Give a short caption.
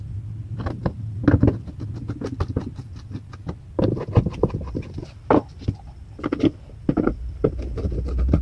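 Hand screwdriver turning screws into the back panel of a speaker cabinet: irregular clicks, scrapes and light knocks.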